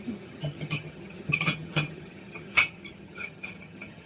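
Light clinks and clicks of a small glass jar and its plastic cap being handled and set on a table, a scattered run of short knocks with a few louder ones in the middle.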